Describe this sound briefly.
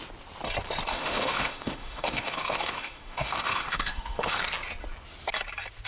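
Metal garden rake dragged through stony soil in repeated, irregular strokes, its tines scraping and clinking against stones and grit.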